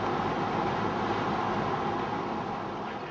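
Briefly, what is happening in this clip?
Car driving along a road.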